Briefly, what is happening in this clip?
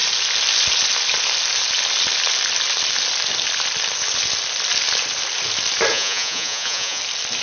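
Sliced green peppers frying in hot oil in a cast-iron wok.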